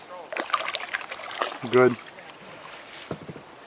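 Kayak paddle strokes splashing in river water, with a few short knocks about three seconds in. A voice says one word about two seconds in.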